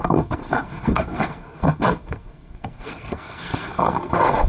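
A cardboard box being handled: its lid is lifted off and the box is shifted, with several light knocks and taps, then a stretch of rubbing and sliding about three and a half seconds in.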